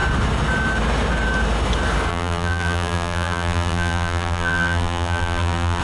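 Vehicle reversing alarm beeping: a single steady high tone repeated about one and a half times a second, stopping near the end, over a low rumble.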